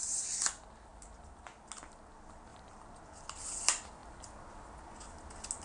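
Carbon-fibre monopod leg sections being pulled out to full length, with a sliding hiss near the start and sharp plastic-and-metal clicks of the leg locks, the loudest about four seconds in.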